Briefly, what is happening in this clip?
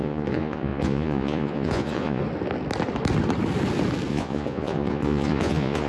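Fireworks and firecrackers going off all over a city at once, a dense, unbroken rattle of bangs and crackles with louder single bangs now and then.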